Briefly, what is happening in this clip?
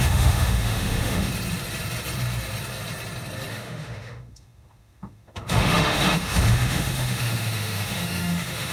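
Cold start of a 1975 Dodge Power Wagon's water-damaged engine.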